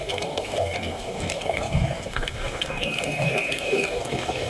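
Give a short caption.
Underwater noise picked up by a dive camera on a reef.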